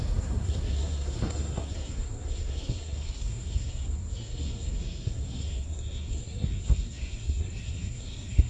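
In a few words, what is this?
insects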